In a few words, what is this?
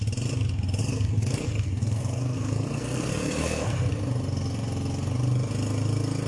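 motorcycle engine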